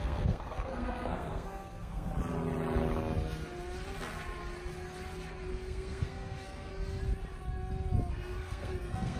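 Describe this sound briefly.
SAB Goblin 500 Sport electric RC helicopter flying overhead.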